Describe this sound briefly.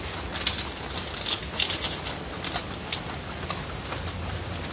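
Hands pressing and rolling softened thermoplastic pieces together on a paper-covered tabletop.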